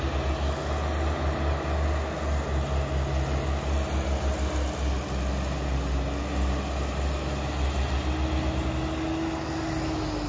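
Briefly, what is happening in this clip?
Heavy diesel engine of the earthmoving machinery running with a low rumble, its pitch dipping and recovering several times as the load changes.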